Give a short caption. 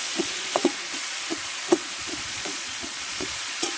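Katla fish head and ash gourd pieces frying with a steady sizzle in a metal kadai, while a metal spatula stirs and breaks them up, scraping and tapping the pan at irregular moments.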